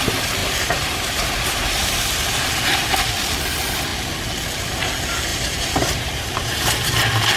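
Fish and cooking liquid sizzling with a steady hiss on a hot Dash 8-inch electric griddle, with a few short clicks and scrapes of a spatula on the nonstick surface about three seconds in and again in the last few seconds.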